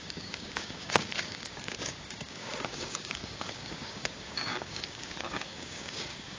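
Wood campfire crackling, with irregular snaps and pops; the sharpest pop comes about a second in.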